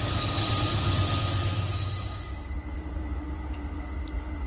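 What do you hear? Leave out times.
Diesel freight train passing close: locomotive engine rumble and steel wheels on rail, with a steady high wheel squeal on the curve.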